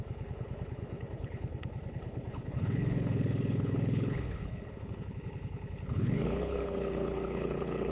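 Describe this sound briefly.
Motorcycle engine idling with an even, steady beat and a few light clicks.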